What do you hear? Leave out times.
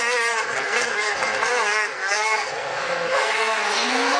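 Ford Fiesta S2000 rally car's naturally aspirated 2.0-litre four-cylinder engine at full throttle. The revs climb steeply again and again, with abrupt drops at each gear change. It runs loud throughout.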